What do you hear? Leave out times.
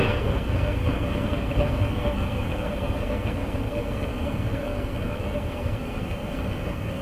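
BMW F650GS Dakar's single-cylinder engine accelerating.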